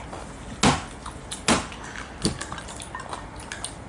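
Tableware knocking at a dinner table: two sharp clacks under a second apart, then a fainter one.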